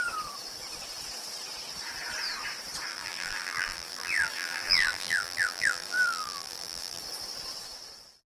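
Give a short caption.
Rainforest insects keep up a steady high-pitched drone.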